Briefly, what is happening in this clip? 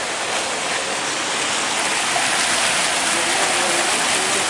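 Rushing river water.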